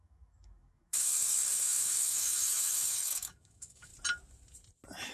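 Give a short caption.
Power ratchet spinning out a bolt.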